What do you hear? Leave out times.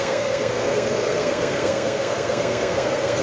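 Steady rain falling, an even hiss that holds the same level throughout.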